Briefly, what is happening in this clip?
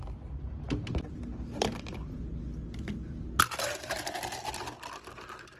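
Handling sounds: packaging crinkling and rustling, with scattered clicks and knocks.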